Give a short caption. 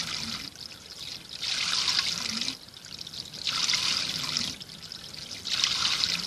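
Spring water trickling from a spout into a small stone pool.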